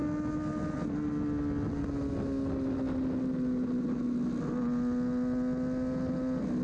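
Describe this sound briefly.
Sport motorcycle engine running hard under a rider on twisty roads, its pitch rising and falling smoothly as the revs change.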